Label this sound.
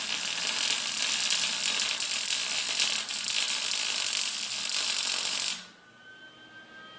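arc welder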